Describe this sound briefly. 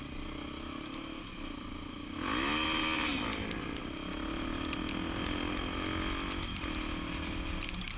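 Motorcycle engine running steadily under way.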